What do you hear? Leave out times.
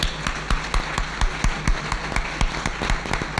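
A large audience applauding.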